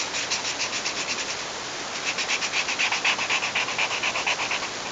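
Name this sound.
marker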